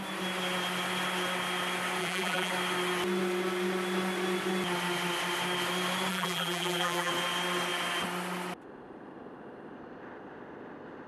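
Electric random orbital sander running steadily on an oak-and-epoxy clock face, a loud hum with a whine and hiss. It cuts off suddenly about eight and a half seconds in, and a quieter steady hiss of a gas torch flame follows.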